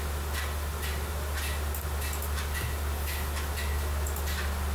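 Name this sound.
computer mouse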